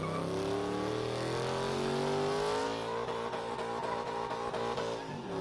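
Lifted truck's engine revving hard for a burnout: it climbs to high rpm over the first few seconds and holds there with a fast, even stutter, then the revs drop sharply about five and a half seconds in.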